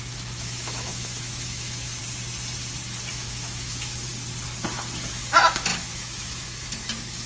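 Kitchen tap running into a stainless steel sink, a steady hiss of water. About five and a half seconds in, a short, loud pitched squeak-like sound stands out, with a few faint clicks around it.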